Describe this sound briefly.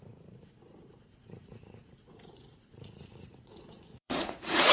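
A cat purring softly and rhythmically while being scratched under the chin.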